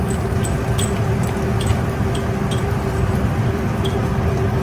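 Butterscotch chips and chopped walnuts sprinkled from a small glass bowl onto pancake batter in a skillet: faint scattered ticks over a steady low hum.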